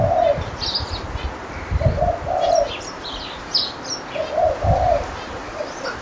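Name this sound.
dove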